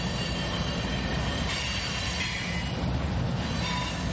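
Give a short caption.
Freight train passing.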